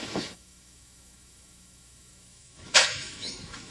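Low steady hiss, broken about three seconds in by a single sharp crack that dies away quickly, with a few short noisy sounds after it.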